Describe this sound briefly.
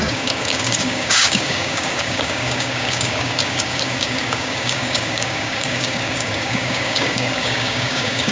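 Scattered small clicks and taps.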